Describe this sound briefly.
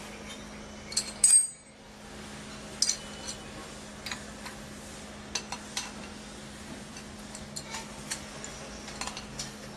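Small steel parts of a homemade lock mandrel clinking and clicking against each other as they are fitted together by hand. The clinks are scattered.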